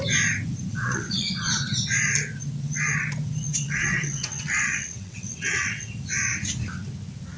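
Crows cawing repeatedly, about a dozen harsh calls spread through the stretch, over a steady low rumble.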